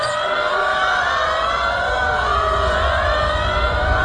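Several overlapping siren-like tones wavering slowly up and down in pitch over a low steady rumble, with no beat or vocals.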